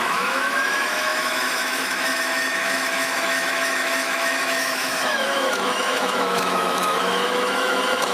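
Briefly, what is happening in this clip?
TS110 electric meat grinder running a steady motor whine as it grinds raw meat and chicken for dog food.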